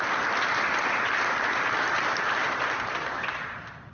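Audience applauding, the clapping tapering off and dying away near the end.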